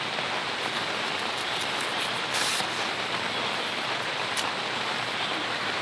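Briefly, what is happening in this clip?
Heavy rain falling steadily on a tent's fly and clear vinyl window.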